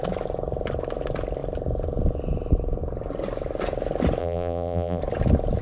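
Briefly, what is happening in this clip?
Knocks, clicks and thumps on a wooden fishing boat as a handline is hauled in and a barracuda is pulled up and swung aboard, loudest a little before the fish comes over the side. Under it runs a steady low hum.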